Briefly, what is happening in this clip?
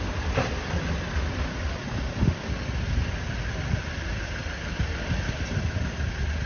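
City street traffic: cars and engines running nearby.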